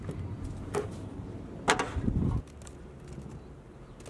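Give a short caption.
Metal cookware and vegetables being set down and handled on a wooden table: a series of separate sharp knocks and clanks, about six in all.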